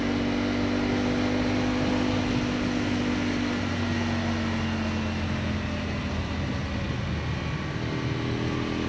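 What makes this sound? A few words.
motorcycle engine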